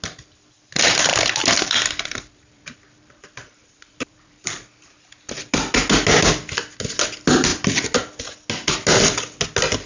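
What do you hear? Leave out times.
Paper colomba baking mould crackling and rustling as it is handled, tilted and shaken to spread flour over its buttered inside.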